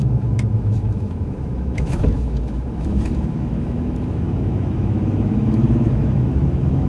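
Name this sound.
car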